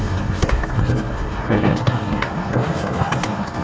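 Irregular sharp clacks of field hockey sticks hitting hard hockey balls on an artificial-turf pitch, with a short shout about two seconds in.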